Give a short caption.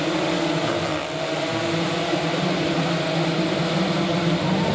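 A pack of small road-racing motorcycles running hard at high revs, several engines overlapping, their pitches climbing and dropping as they accelerate, shift and brake.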